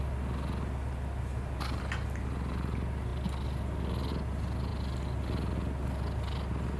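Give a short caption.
Domestic cat purring steadily, close up.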